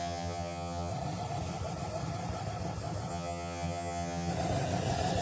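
Gluhareff 130 pressure jet engine, a propane-fuelled valveless jet, running steadily: a continuous loud rushing noise over a rough mid-pitched drone and a low rumble.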